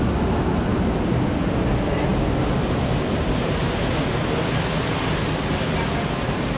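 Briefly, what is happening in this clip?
Waterfall on the Amnicon River, a steady rush of falling and churning water.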